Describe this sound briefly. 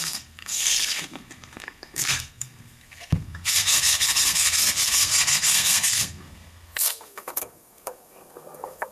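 Paper masking tape being handled, torn and rubbed down by hand, with crinkling of the taped paper.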